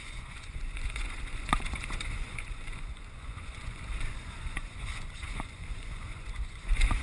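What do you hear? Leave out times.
Mountain bike descending a rocky dirt trail: tyres rumbling over stones and the bike rattling.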